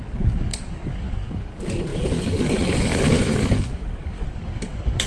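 Sewing machine running as fabric is fed under the needle, with a louder, faster stretch of stitching about two seconds in that lasts about two seconds. A couple of sharp clicks come near the end.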